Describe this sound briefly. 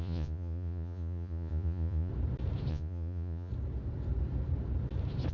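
Car driving along a road, heard from inside the car: a steady low rumble of engine, tyres and wind.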